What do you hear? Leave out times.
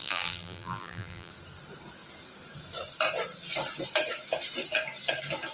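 Chopped onions sizzling softly in oil in a clay pot.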